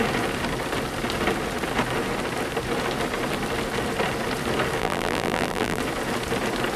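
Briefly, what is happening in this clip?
Steady rain pattering on a window pane.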